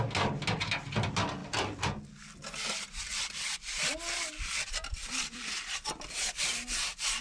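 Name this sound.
scrubbing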